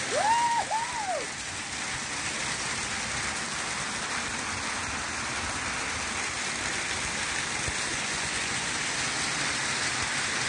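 Small hail (snow pellets) falling steadily on the forest floor and the shelter overhead, a dense even hiss. A voice calls out twice, briefly, about half a second in.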